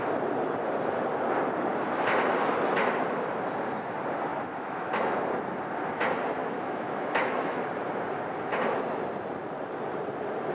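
Traffic crossing a steel girder bridge overhead: a steady rumble with seven sharp thumps at uneven intervals as vehicles pass over the deck.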